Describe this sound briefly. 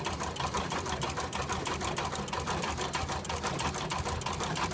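Radial component insertion machine running.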